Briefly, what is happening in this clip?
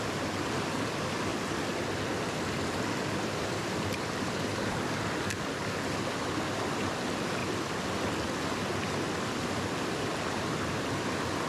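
Mountain creek flowing, a steady, even rush of water.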